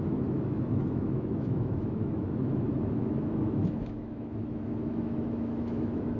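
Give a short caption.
Fiat Panda 1.0 BSG mild hybrid's three-cylinder petrol engine running with tyre and road noise while driving in town.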